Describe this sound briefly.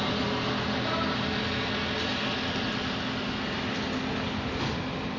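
A motor vehicle's engine running steadily on the street, with a low hum and road noise that fade gradually as it moves away.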